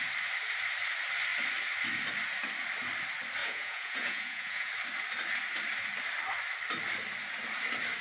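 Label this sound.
frying food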